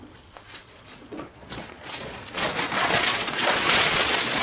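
Sheets of newspaper being crumpled by hand: a few faint rustles at first, then dense, loud crinkling from about halfway in.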